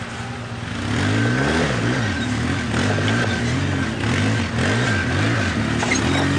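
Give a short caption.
Polaris RZR side-by-side's engine revving up and dropping back over and over as it crawls over rocks.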